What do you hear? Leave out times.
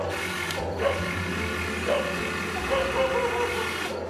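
HuiNa 1580 RC excavator's electric motors and gearboxes whirring and buzzing as the boom and bucket move, the pitch wavering as the movements start and stop.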